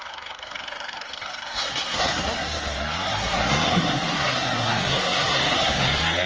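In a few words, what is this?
off-road vehicle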